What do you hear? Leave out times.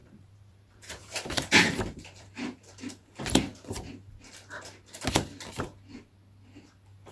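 A stack of paper flashcards being handled, each card pushed forward and slid off the stack in turn: irregular soft clicks and rustles of card sliding against card.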